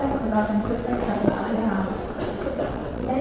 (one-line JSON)
{"title": "Lübeck airport, check-in hall - waiting line", "date": "2013-09-24 09:28:00", "description": "passengers of three different flights waiting in line for their check-in, talking, moving about their luggage, quieting down their kids.", "latitude": "53.81", "longitude": "10.70", "altitude": "13", "timezone": "Europe/Berlin"}